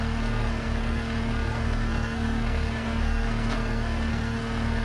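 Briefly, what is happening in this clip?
Tow truck's diesel engine idling steadily.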